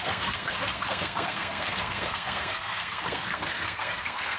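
Water splashing and churning continuously in a shallow fish tank as hands stir it, with many small spatters.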